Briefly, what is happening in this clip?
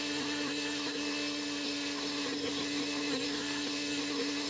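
Homemade vacuum cleaner built from a hair dryer, running steadily with a motor whine over a rush of air.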